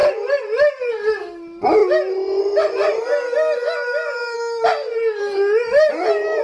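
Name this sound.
dog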